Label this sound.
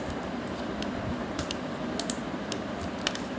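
computer keyboard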